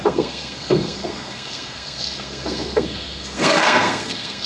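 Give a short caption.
Hand work on a combine header.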